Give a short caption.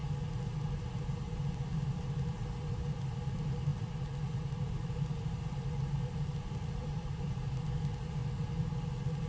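Steady low rush of a fast-flowing river over rapids.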